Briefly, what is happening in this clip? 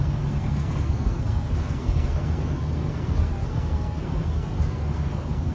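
Gillig BRT transit bus running under way, heard from inside the passenger cabin: a steady low engine and drivetrain hum over road noise.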